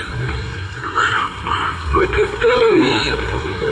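Sampled film dialogue: a voice making a few short, unworded calls, the clearest rising and falling near the end, muffled, with a steady low hum underneath.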